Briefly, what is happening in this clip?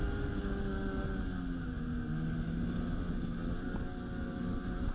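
Ski-Doo snowmobile engine running under way on the trail, heard close up from the rider's seat as a steady drone.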